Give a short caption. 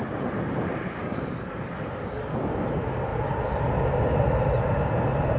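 Four jet engines of an Airbus A340 running on the runway: a steady rumble with a whine.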